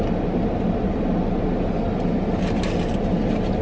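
Steady low rumble of a parked car running, heard inside the cabin, with a few faint light rustles and clicks in the second half.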